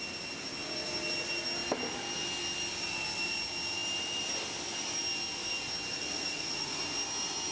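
Steady high-pitched motor whine over a hiss, from an electric machine running without a break. Its pitch dips briefly near the end, and a single knock sounds about one and a half seconds in.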